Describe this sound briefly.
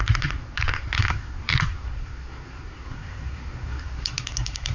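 Typing on an ikki68 Aurora R2 mechanical keyboard with factory-lubed Invokeys Matcha Latte switches and GMK Olivia clone keycaps: quick runs of key clacks in bursts, with short pauses between them.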